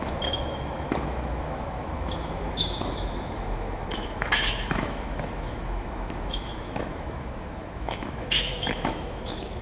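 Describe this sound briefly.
Tennis ball struck by rackets and bouncing on the court during play.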